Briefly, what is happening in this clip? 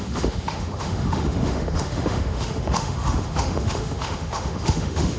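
Carriage horse's hooves clip-clopping steadily on the street as the horse pulls the carriage along.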